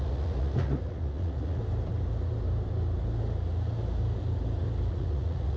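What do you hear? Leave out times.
Charter fishing boat's engine running steadily, a constant low drone with hull and water noise.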